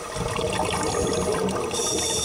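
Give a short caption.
Scuba regulator breathing underwater: a short hiss at each inhale.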